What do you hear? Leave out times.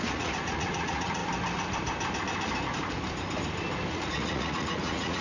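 Excavator-mounted rock-ripping and breaking attachments working limestone: a steady, dense rattle of rapid impacts over the running excavator engine.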